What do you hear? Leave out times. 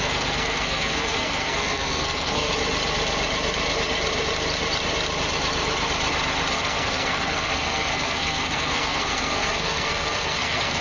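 Stationary engine running steadily, turning flat belts, pulleys and a line shaft in a small oil mill: an even, continuous mechanical clatter.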